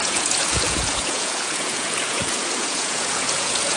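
River water rushing through a sluice box over miner's moss and riffles, a steady splashing flow with the box set on a steeper drop. A couple of short low thumps come about a second in and again near two and a half seconds.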